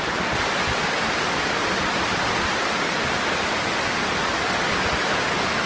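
Steady rushing of the Smith River in flood, its fast, swollen current running rough after heavy rain.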